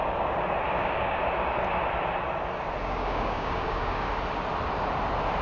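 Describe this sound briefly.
Jet airliner engines.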